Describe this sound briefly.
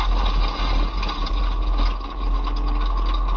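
In-cabin sound of a folkrace car racing on a gravel track: the engine running hard with its pitch rising and falling through the corners, over a heavy low rumble, with rattles and scrapes from the bare cabin and the gravel.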